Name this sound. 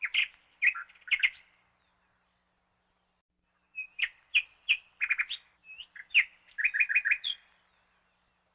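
bird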